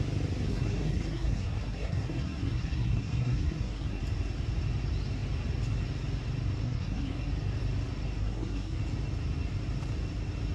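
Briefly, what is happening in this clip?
Steady low outdoor rumble, with two faint steady high tones above it.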